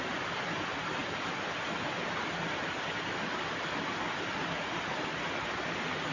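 Steady, even rushing of flowing water.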